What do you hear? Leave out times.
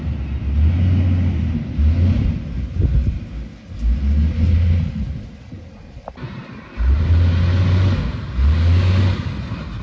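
Motor grader's diesel engine running under load while levelling ground, with uneven surges of low rumble.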